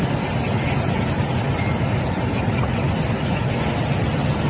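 Steady, unbroken high-pitched insect trill, a cricket-like chirring, over soft outdoor background hiss.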